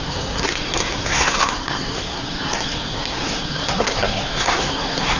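Outdoor ambience: a steady high drone of insects, with scattered footsteps and rustling as someone walks round the car.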